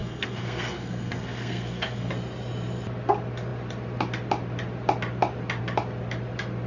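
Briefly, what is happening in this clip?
A metal spatula scrapes and taps on a steel rolled-ice-cream cold plate, with sharp clicks as the rolls are lifted and set into a paper cup.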